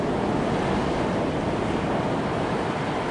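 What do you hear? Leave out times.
Ocean surf: a steady wash of breaking waves and foam.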